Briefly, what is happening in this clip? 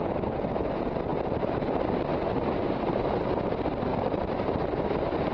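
Yamaha XT660Z Ténéré's single-cylinder engine running on the move, mixed with rushing wind over the camera microphone.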